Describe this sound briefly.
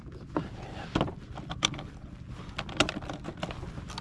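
Scattered clicks and knocks of hands working a stalled snowmobile's handlebar controls and dash, over a faint steady low hum.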